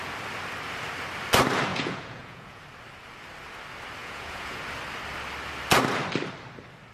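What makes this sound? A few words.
rifle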